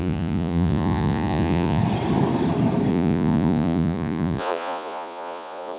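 Low, steady rumble of road vehicle noise that cuts off abruptly about four and a half seconds in, giving way to quieter background.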